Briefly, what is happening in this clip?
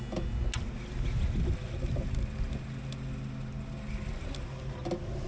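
Torqeedo electric outboard motor on a kayak running steadily, with a low hum, over water and wind noise.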